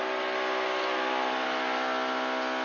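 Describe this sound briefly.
An engine or motor running steadily with a strong hum.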